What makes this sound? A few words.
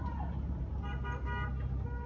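car horn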